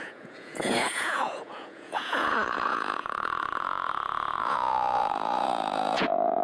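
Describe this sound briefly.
A person making mouth noises into the microphone.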